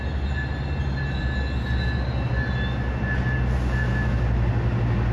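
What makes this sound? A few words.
train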